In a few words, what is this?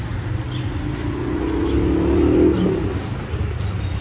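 car engine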